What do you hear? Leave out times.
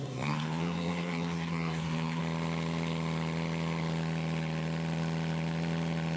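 Portable fire pump's engine running at high revs while it pumps water out to the attack hoses.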